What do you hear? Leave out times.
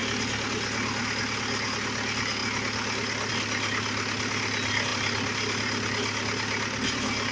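Zetor 7745 tractor's four-cylinder diesel engine running steadily while driving the hydraulics of a forestry trailer's log crane.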